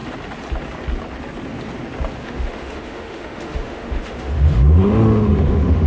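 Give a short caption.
Soundtrack rain effect, a steady hiss of rain.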